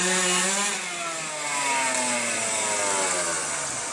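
Suzuki RM 125 single-cylinder two-stroke motocross engine running loud, its high buzzing note falling steadily over about three seconds as the revs drop.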